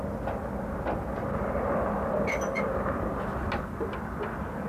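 Steady rushing noise with a few short sharp clicks and knocks scattered through it, a small cluster of them about two and a half seconds in.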